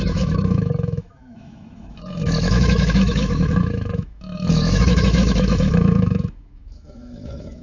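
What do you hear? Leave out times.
Crocodile calling.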